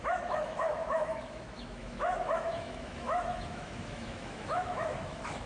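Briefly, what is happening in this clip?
A dog yelping over and over in short, high cries, often in pairs.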